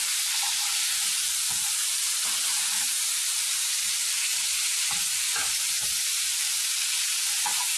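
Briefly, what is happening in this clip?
Pork ribs frying in a pan with a steady sizzle.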